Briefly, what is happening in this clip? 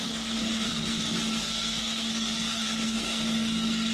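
AccTek AKM1325 4-axis CNC router running: a steady machine hum with a high whine above it and an even rushing noise, the hum's pitch breaking off briefly a few times.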